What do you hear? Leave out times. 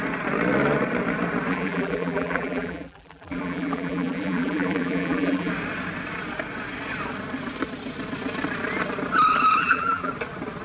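Motorcycle engines starting and running as the riders pull away, the engine sound loud and steady with a wavering pitch.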